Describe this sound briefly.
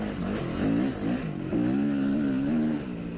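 Off-road motorcycle engine being ridden hard, revving up and falling back again and again, about a dozen surges of throttle with the pitch rising and dropping each time.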